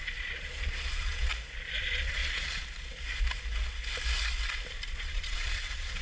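Skis hissing and scraping over packed snow on a downhill run, with wind rumbling on the microphone.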